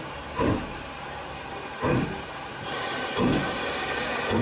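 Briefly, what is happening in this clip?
GWR 5205 Class 2-8-0 tank engine's exhaust chuffing as it pulls away under steam, with a steady steam hiss.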